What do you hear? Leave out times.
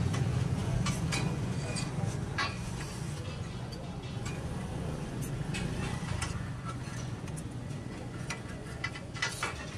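Metal spatulas and a cleaver clacking and scraping on a large flat griddle (tawa) as meat, onions and tomatoes are chopped and stirred, over a steady sizzle.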